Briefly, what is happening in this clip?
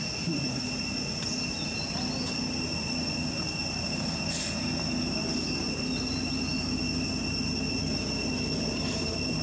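Steady insect chorus, a constant high-pitched buzzing drone.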